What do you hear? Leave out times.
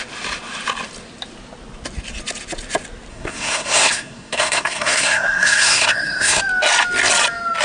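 Steel trowel scraping and spreading wet sand-cement mortar in repeated strokes while plastering a trough mould.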